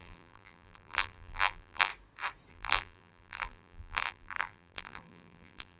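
Losi 8ight 4.0 1/8 buggy differential, serviced and filled with silicone oil, being turned by hand at its outdrive cups inside the plastic diff housing. About eight short scraping clicks come from about half a second in to about four and a half seconds in, followed by a few faint ticks.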